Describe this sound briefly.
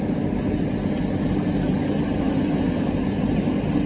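Diesel engine of a JCB 3DX backhoe loader running under load as the backhoe digs.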